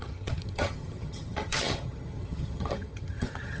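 A few sharp clicks and knocks of hard plastic graded-card slabs being handled, set down and picked up, with a brief louder scrape or rustle a little under two seconds in.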